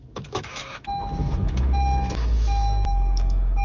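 Honda City engine started by its push button: a few soft clicks, then about a second in the engine cranks, catches and settles into a steady idle. A dashboard warning chime beeps steadily over it, about once a second.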